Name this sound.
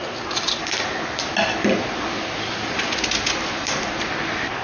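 fruit handling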